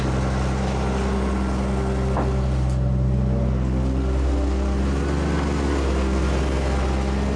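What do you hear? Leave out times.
Diesel engine of a Hyundai 2900LC-3 crawler excavator running steadily under digging load.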